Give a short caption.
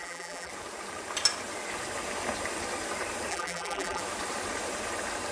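Beef, onion and garlic frying in oil in a pot, a steady low sizzle.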